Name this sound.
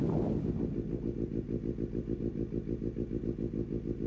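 motorcycle engine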